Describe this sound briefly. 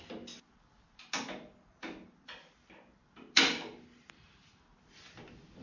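A long string of short knocks, clacks and scrapes from parts of a EuroLifter 3500U scissor lift being handled: first a tool at a fitting by the lift cylinder.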